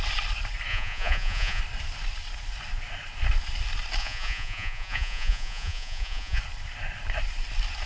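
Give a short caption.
Skis scraping and hissing across snow in repeated turns.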